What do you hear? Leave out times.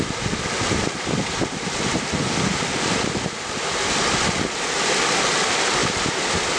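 Mountain river rushing steadily over granite through a small white-water cascade.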